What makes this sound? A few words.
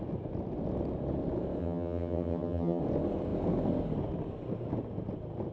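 scooter engine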